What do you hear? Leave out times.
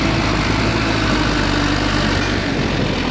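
JCB backhoe loader's diesel engine running under working load while its front bucket carries soil and tips it into a trench.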